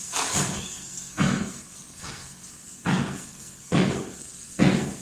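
Bare footsteps on a tiled floor: about six dull, evenly spaced thuds, roughly one step a second.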